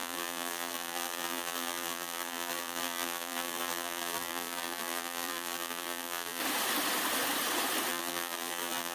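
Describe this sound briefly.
Mountain stream cascading down a narrow rock chute into a pool: a steady rushing of falling water that holds even throughout.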